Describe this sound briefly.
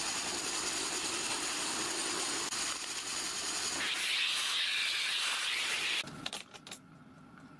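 Machine spindle running a counterbore cutter into the compound slide casting of a small micro lathe, a steady cutting noise.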